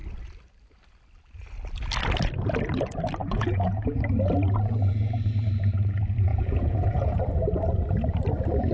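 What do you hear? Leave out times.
Scuba divers' exhaled bubbles gurgling out of their regulators, heard underwater through the camera housing.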